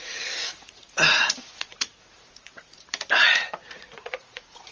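Three sharp, breathy rushes of air through the mouth, about a second and two seconds apart, as someone breathes against the burn of a hot pepper-flavoured bean. Small clicks and crinkles of a plastic water bottle and cup as they drink run between them.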